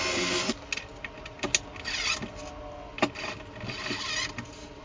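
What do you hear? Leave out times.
Cordless DeWalt drill driving screws through a 3D-printed plastic mount into a wooden desktop: the motor runs in repeated short bursts.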